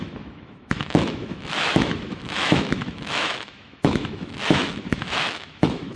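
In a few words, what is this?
fireworks cake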